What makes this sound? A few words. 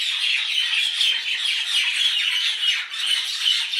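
birds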